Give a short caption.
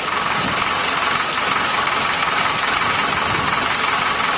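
Tractor engine running steadily as its front-end loader lifts a bulk bag of silica.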